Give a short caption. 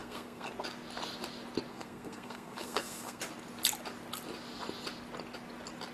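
Close-miked chewing of a mouthful of crisp fried pork cutlet (tonkatsu): a run of small crunches and wet mouth clicks.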